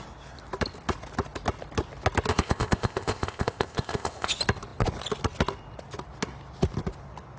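Two basketballs dribbled on hard outdoor paving: a quick, uneven run of sharp bounces, densest in the middle and thinning out near the end.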